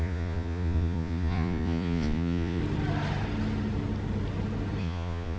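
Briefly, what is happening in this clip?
Steady low rumble of airport ambience heard from inside the terminal, with faint distant voices now and then.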